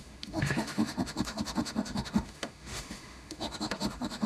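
Scratch-off lottery ticket being scratched: quick, rapid scraping strokes taking the coating off the play area, with a short pause a little past halfway before the scraping resumes.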